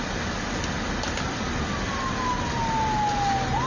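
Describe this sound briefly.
Steady road traffic noise heard from inside a parked vehicle.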